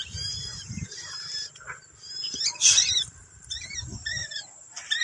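Pet parrots calling: a series of short, arching chirps, with a louder, harsher screech about three seconds in.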